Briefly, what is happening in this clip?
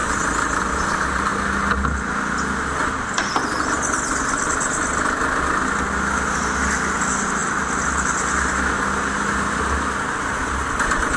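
Go-kart engine running steadily through a race, with a high-pitched tyre squeal coming and going several times.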